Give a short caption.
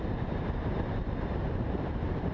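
Volkswagen GTI Mk6 driven flat out through an autocross course: a steady rush of wind on the camera microphone mixed with engine and tyre noise, with no breaks.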